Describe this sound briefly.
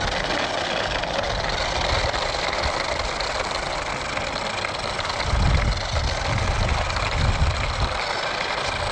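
Remote-control toy bus driving on rough concrete: its small electric drive motor and gears whir steadily while the wheels roll, with a few low rumbles now and then.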